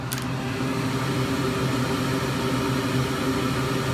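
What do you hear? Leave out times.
A few small clicks and taps of tools on the bench.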